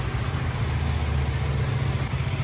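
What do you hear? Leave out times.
KTM RC sport bike's single-cylinder engine idling steadily with a low rumble.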